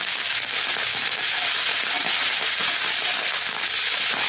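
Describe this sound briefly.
Strips of ham frying in a hot cast-iron griddle pan.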